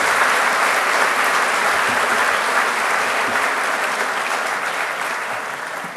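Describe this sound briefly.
A large audience applauding.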